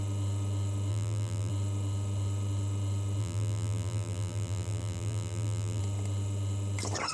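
Lelit Bianca espresso machine's rotary pump humming steadily while a shot pulls. Near the end the pump shuts off with a short, loud burst of noise as the shot is ended, and then it goes quiet.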